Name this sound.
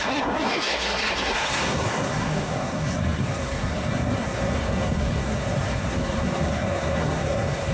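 car engine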